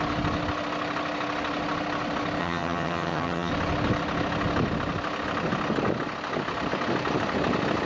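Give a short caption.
Scania R620's V8 diesel engine idling steadily.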